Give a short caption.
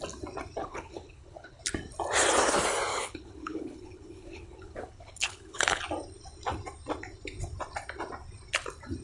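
Close-miked eating by hand: wet chewing, lip smacks and many sharp clicks as rice, chicken and snails go into the mouth.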